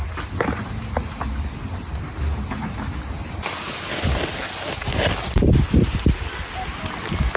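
A cricket singing a steady, unbroken high trill that grows louder for a couple of seconds around the middle. A few low thumps come in near the end.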